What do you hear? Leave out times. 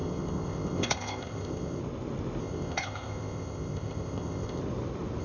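Pot of spicy soft-tofu stew boiling hard, a steady bubbling.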